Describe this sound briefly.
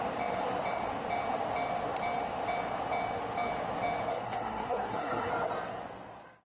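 Level crossing alarm ringing in a steady run of repeated dings.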